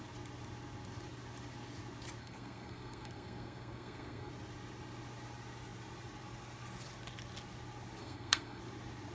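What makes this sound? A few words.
hum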